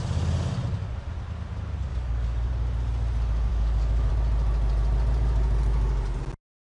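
Ford F-250 pickup driving, its engine running steadily; the sound cuts off suddenly near the end.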